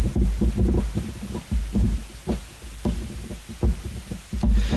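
Soft, irregular taps of a felt-tip marker dotting stitch-hole marks onto leather along the edge of a plastic template, several taps a second.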